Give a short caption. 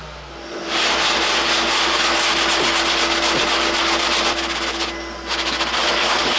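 Hand sanding the fiberglassed epoxy inside of a wooden strip-built kayak with a vacuum-connected sanding pad.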